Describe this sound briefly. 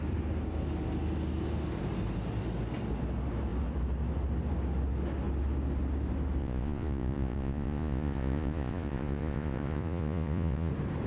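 Heavy diesel trucks, UD Quester tractor units and a Hino Ranger, driving past close by one after another.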